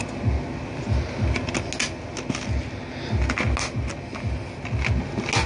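Sharp plastic clicks and taps of a DVD disc and its plastic case being handled, as the disc goes back in and the case is shut. Under them runs a patter of soft low thumps. The clearest clicks come about two seconds in, around three and a half to four seconds, and just before the end.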